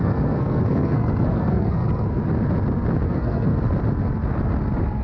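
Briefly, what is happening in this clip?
Suzuki GSX-R750 K9's inline-four engine running steadily at highway speed under heavy wind rush on the microphone.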